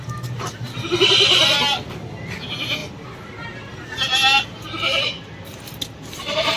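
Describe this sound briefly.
Goat bleating repeatedly.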